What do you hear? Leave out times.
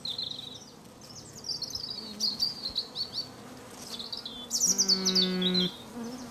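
Birds chirping and twittering throughout.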